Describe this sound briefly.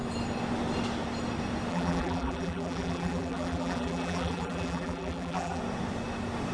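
Steady mechanical noise: a constant low hum with a few high whining tones over it and a few short clicks.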